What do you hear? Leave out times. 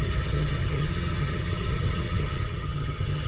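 Vespa GTS 300 ie scooter's single-cylinder four-stroke engine running steadily under way.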